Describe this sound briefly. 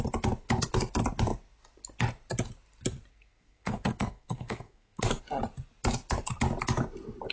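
Typing on a computer keyboard: runs of quick keystrokes.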